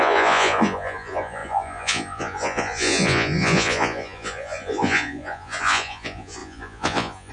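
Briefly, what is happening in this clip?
Water sloshing and splashing as a cast net is hauled through shallow, muddy floodwater by a wading fisherman, with scattered sharp clicks throughout.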